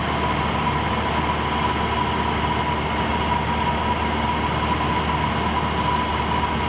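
Steady drone of a light biplane's piston engine and propeller heard from inside the cockpit, with a constant high tone running through it.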